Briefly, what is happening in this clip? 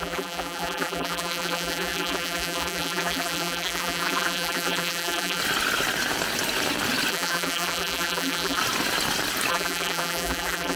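Light rain pattering on a muddy pool, with road runoff spilling over the lip of a small stone dam as the dam overflows.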